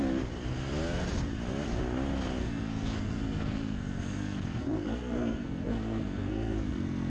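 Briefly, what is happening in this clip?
KTM SX 250F's four-stroke single-cylinder engine, heard from on board, revving up and dropping back over and over as the rider accelerates, shifts and rolls off around a motocross track.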